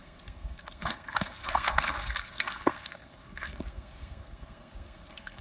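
A hooked trout splashing in shallow lake water as it is reeled in to the bank. The splashing starts about a second in and lasts about two seconds.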